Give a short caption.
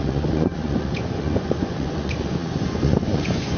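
Motorcycle riding along a road: steady engine hum and road noise, with wind buffeting the microphone.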